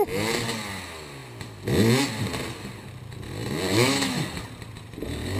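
Dirt bike engine revved in short bursts, its pitch rising and falling about every two seconds, as the bike is worked up out of a steep creek crossing.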